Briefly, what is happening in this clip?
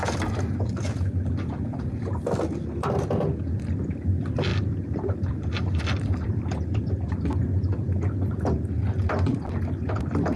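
A landed redfish flopping in a landing net on a boat deck, with the net and gear clattering.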